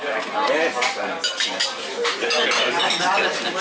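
Restaurant dining-room sounds: cutlery and dishes clinking again and again, with other diners' voices chattering underneath.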